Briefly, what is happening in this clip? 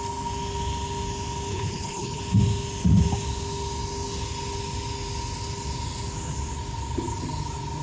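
Airbrush spraying makeup, a steady hiss of air, with a steady high tone and a lower hum underneath.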